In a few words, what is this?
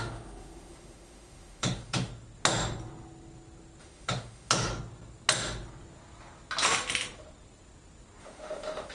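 angle grinder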